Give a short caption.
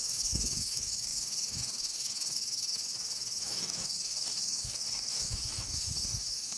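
Steady, high-pitched chorus of insects.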